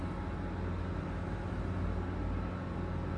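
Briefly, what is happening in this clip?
Steady low mechanical hum with a few faint steady tones above it.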